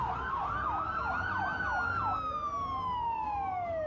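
Emergency vehicle sirens sounding together: one in a fast yelp of about three rises and falls a second that stops a little over halfway through, and others in slow wails rising and falling over a few seconds.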